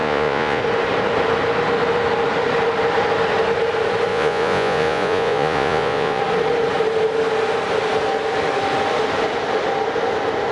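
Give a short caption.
Class 060-EA electric locomotive and its passenger coaches rolling into a station. The rumble grows steadily louder as the train approaches and passes, with a steady tone running under it.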